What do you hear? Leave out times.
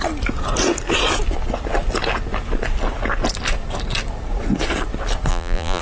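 Close-miked eating sounds.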